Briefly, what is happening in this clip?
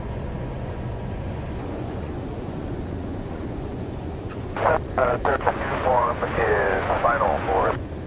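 Zenith CH-750 Cruzer's engine and propeller running steadily in flight, a low drone.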